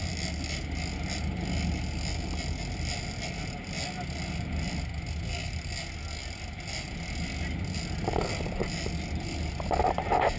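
Steady low rumble of a sportfishing boat's engines with water washing against the stern. A few sharp knocks sound near the end.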